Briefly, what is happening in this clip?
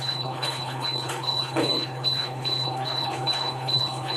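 Steady electric hum of an egg incubator and brooder cabinets, with a thin high whine running through it. Chukar partridge chicks cheep faintly, with a few short rising peeps.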